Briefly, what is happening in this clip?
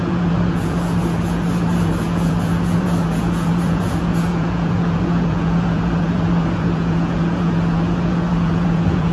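Steady low hum with an even hiss behind it, unchanging throughout: the room tone of some running machine.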